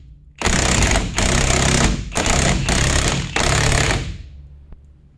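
Impact wrench working a bolt on the sweeper's brush housing, run in five short bursts with brief pauses between them, then spinning down near the end.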